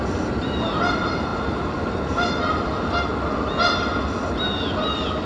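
Canada geese honking: a string of short repeated calls at irregular spacing, over a steady rushing background noise.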